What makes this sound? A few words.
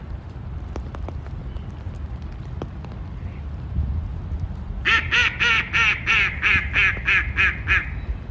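duck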